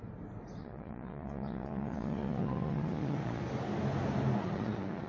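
A motor vehicle passing by on the street: its engine and tyre noise swells to a peak about three and a half seconds in, then fades away.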